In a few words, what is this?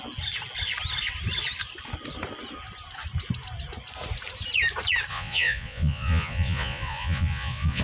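birds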